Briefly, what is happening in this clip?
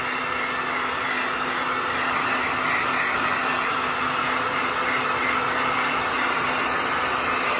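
Hand-held blow dryer running, a steady rush of air with a constant whine, blowing on a wet dog's coat.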